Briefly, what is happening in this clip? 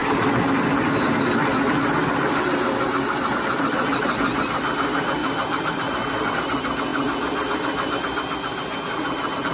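Cordless drill driving a Bosch carbon-arbored hole saw through a wooden board: a steady motor tone over the noise of the cut.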